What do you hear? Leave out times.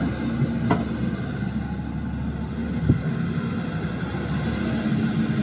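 Caterpillar tracked excavator's diesel engine running steadily as the arm swings back empty from the dump truck.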